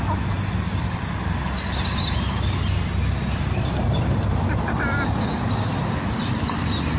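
Chickens clucking with a few short, scattered calls, over a steady low rumble.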